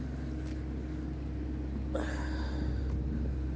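An engine running at a steady, unchanging pitch, a low hum that slowly grows louder.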